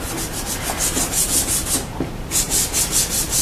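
Sanding pad from a Rain-X headlight restoration kit rubbed by hand, back and forth over the wet plastic lens of a 2003 Subaru Forester headlight. It makes rapid, even scrubbing strokes, which pause briefly about one and a half seconds in and then carry on. The lens is being wet-sanded with lubricant to remove a remaining scratched spot.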